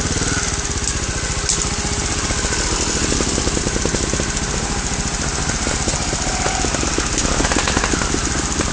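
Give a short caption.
Trials motorcycle engine running at low revs, its pitch rising and falling with small throttle changes.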